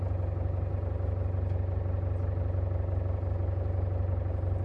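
A fishing boat's engine running steadily, a constant low drone.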